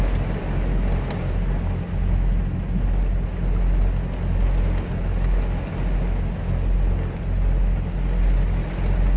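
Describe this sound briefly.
Heavy rain drumming on a Kenworth semi-truck's cab and windows, heard from inside the cab, over the low steady hum of the idling truck.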